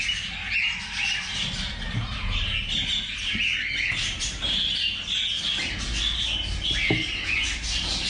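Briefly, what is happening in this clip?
Cockatiel chicks in a nest box giving rapid, repeated begging calls that run on without a break.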